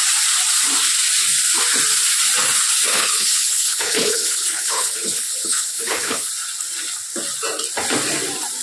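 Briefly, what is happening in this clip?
Spice masala tempering in hot oil in a non-stick kadai, sizzling loudly just after a little water goes in, the sizzle dying down steadily. A spatula stirs and scrapes the pan.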